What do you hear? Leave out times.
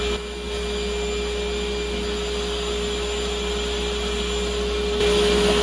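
Table saw running with a steady hum while a crosscut sled carries a glued-up hardwood board through the blade.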